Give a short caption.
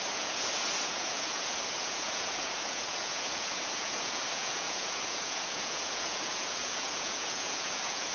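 Fast-flowing creek rushing over rocks, a steady loud wash of water.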